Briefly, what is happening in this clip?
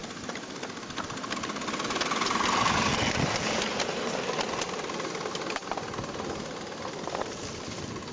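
Live steam Shay locomotive running.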